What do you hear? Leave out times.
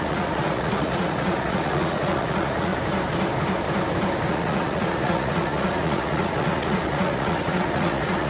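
A fishing boat's engine running steadily: a constant low drone with an even hiss over it.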